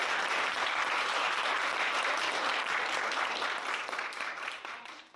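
Audience applauding: many hands clapping together, dying down gradually and stopping a little before the end.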